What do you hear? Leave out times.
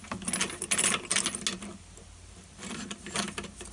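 Light clicks and scrapes of small metal and plastic parts as threaded hold-down clamps are adjusted and tightened on a drill press table.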